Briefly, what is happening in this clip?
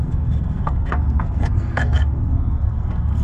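Irregular clicks and knocks of a small plastic cover being worked loose by hand from its mounting beside a Land Rover V8's exhaust manifold, over a steady low rumble.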